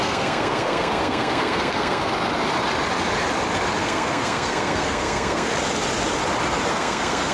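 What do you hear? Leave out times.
Shallow stream water rushing over rocks in a riffle.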